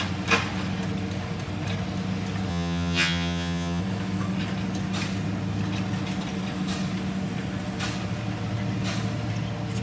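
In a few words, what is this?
motor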